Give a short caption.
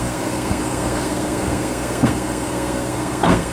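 Exhaust of a 2005 Chevrolet Cobalt LS's 2.2-litre four-cylinder engine idling steadily at the tailpipe, shortly after a cold start.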